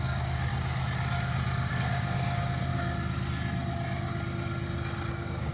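Diesel locomotive engine running steadily under load as a loaded coal train passes, a constant low hum with a few faint higher tones over it.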